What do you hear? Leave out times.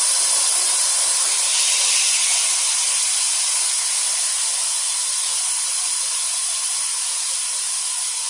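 Steam hissing out of a Pampered Chef Quick Cooker electric pressure cooker's release valve, held open with a wooden spoon for a quick pressure release. The steady hiss slowly fades as the pressure drops.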